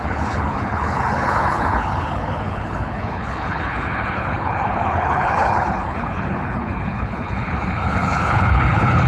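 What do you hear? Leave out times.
Steady road-traffic noise with cars swelling past one after another.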